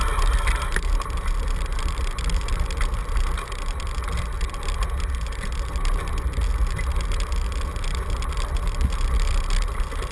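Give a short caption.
Steady, loud rumble and rattle of a dog scooter rolling fast over a dirt and gravel track, picked up by a camera mounted on its handlebar.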